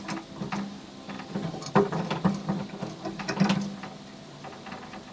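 Small clicks, ticks and scrapes from electrical wire being handled and twisted at the mouth of a metal lamp tube. The sounds are close and irregular and die away about four seconds in.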